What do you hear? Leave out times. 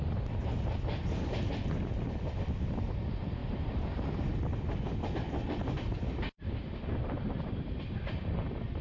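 Passenger train coach running at speed, heard at an open coach door: a loud, continuous rumble with the clickety-clack of wheels over rail joints.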